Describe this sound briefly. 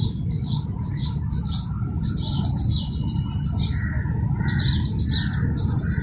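Small birds chirping.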